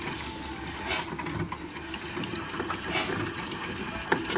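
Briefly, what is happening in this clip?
Plastic hamster exercise wheel whirring and rattling as a teddy bear hamster runs in it.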